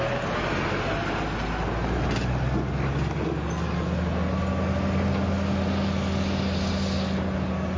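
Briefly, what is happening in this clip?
Claas Jaguar 970 self-propelled forage harvester running steadily while it chops sorghum, its V8 engine and chopper making a loud, constant drone.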